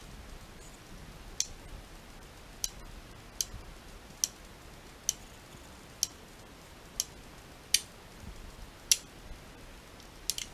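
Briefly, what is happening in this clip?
Uberti Cattleman single-action revolver clicking as its cylinder is turned by hand.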